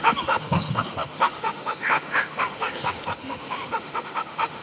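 An American bulldog panting softly, a quick, steady run of short breaths.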